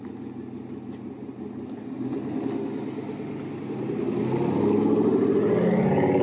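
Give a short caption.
A GMC Sierra's 6.2-litre V8 running through a Borla S-Type cat-back exhaust.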